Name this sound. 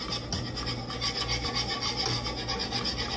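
whisk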